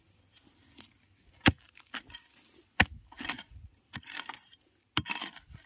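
A hoe digging into stony soil around a spring bamboo shoot: three sharp strikes, each followed by a short scrape of earth and grit.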